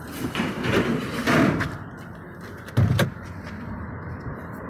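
Chery Tiggo 7's driver's door being unlatched and swung open: a stretch of handle and latch noise in the first two seconds, then a dull thud about three seconds in.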